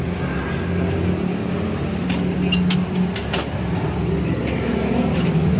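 Steady low engine hum running throughout, with a few faint clicks and knocks in the middle.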